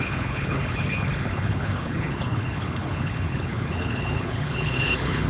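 Street traffic noise with engines running steadily, and a short high-pitched beep repeating about once a second from about halfway in.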